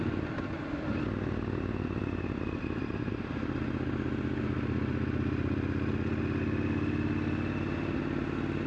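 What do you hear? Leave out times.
Triumph Scrambler 1200 XC's 1200 cc parallel-twin engine under way, heard from the rider's seat.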